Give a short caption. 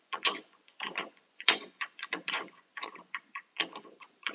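Drill press chuck being turned and tightened by hand.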